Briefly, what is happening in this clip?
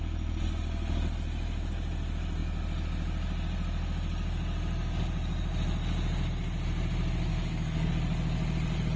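John Deere 5050D tractor's three-cylinder diesel engine running steadily under load while the tractor drives a Shaktiman rotavator through the soil. It grows louder as the tractor comes close.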